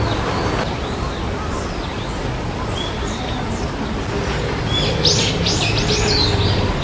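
Birds calling over a low steady hum: a few short, arched, high chirps at the start, then a quick run of louder high chirps past the middle.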